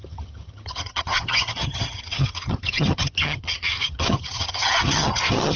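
A Roosevelt elk rubbing its face against a trail camera, its fur scraping over the camera housing right at the microphone: loud, irregular scratching strokes that begin about a second in.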